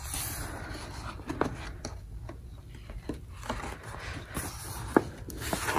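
Paper rustling and light taps as a page of a large hardcover picture book is lifted and turned, with a louder swish of the page near the end.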